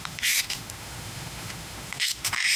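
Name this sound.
mortar and pestle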